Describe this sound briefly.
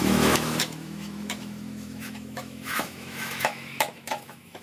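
Machete blade knocking and scraping on dry coconut shell: irregular sharp taps and clicks.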